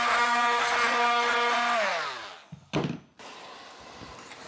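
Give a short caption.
Cordless Milwaukee oscillating multi-tool buzzing steadily as it undercuts a wooden cabinet toe kick.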